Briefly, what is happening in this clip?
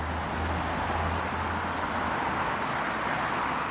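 Road traffic on a multi-lane city road: the steady rush of cars passing.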